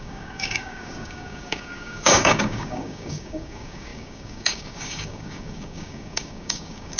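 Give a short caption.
Fresh snow-pea pods being snapped and stringed by hand: a series of about eight crisp, sharp snaps at uneven intervals.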